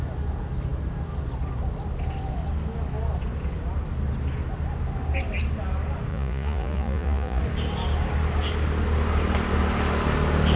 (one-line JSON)
{"title": "天福村, Hsiao Liouciou Island - Crowing and Birds singing", "date": "2014-11-02 08:22:00", "description": "Crowing sound, Birds singing\nZoom H6 +Rode NT4", "latitude": "22.33", "longitude": "120.36", "altitude": "37", "timezone": "Asia/Taipei"}